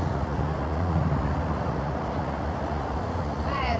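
Steady low engine rumble of heavy construction machinery and passing freeway traffic. A voice begins just at the end.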